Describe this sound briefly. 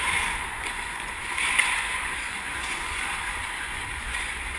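Ice skate blades carving and scraping across rink ice in a steady hiss. A few sharp clacks of hockey sticks and puck cut through it.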